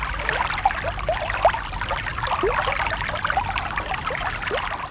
Dans le lit du Sierroz, Aix-les-Bains, France - Sur une pierre
Le débit du Sierroz est actuellement très faible, pas de problème pour se déplacer les pieds dans l'eau avec des sandales de plage. ZoomH4npro posé sur une pierre au milieu de l'eau.
France métropolitaine, France, July 2022